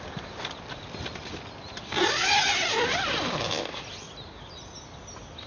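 Footsteps of a person walking on the ground at the mouth of a bivvy, as short scattered knocks. About one and a half seconds in comes a louder rough rasping sound with a wavering pitch, lasting nearly two seconds.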